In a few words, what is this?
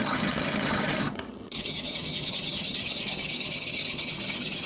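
rubbing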